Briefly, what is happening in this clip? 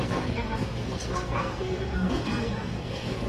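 KiHa 120 diesel railcar running along the line: a steady low engine drone with repeated clicks and knocks of the wheels over rail joints.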